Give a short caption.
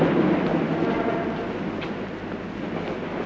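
Car engines revving up as cars pull away and drive off at speed.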